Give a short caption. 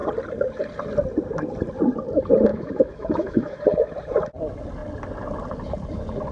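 Muffled underwater sound of a swimming pool picked up by a submerged camera: bubbles gurgling and surging as swimmers move.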